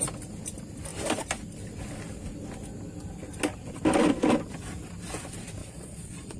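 A few scattered knocks and clicks from someone moving about on a bamboo fishing raft, the loudest a short cluster of knocks about halfway through.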